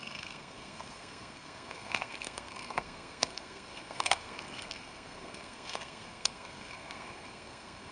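Ragdoll cat biting and gnawing at a pin brush, its teeth clicking and scraping on the metal pins. A cluster of small clicks and scratches comes in the middle, with a few sharp clicks among them.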